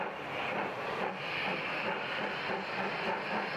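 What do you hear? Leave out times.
Gauge 1 model steam locomotive running past with a goods train of tank wagons: a steady hiss of steam over the clatter of the wagons' wheels on the track.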